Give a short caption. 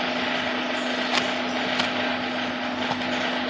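A steady low hum over an even background hiss.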